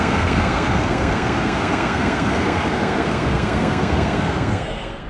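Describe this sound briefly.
Wind rushing over the microphone of a camera on a moving bicycle.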